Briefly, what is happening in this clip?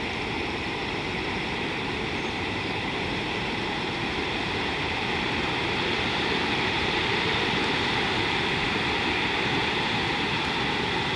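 Steady natural outdoor ambience: an even rushing noise under a constant high-pitched drone.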